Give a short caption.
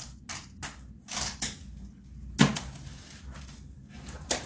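A paper sign being handled and pulled off a wall.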